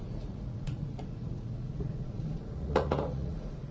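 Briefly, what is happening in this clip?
A few light clicks and knocks over a low steady hum.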